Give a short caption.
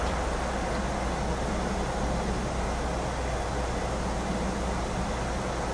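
Steady rushing background noise with a low hum underneath, no speech.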